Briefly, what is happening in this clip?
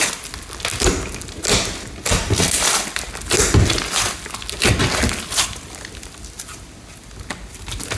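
Hands kneading, pressing and stretching a sticky slime full of foam beads: irregular crackles, clicks and pops from the slime as it is squeezed and pulled, coming in bursts with quieter stretches between.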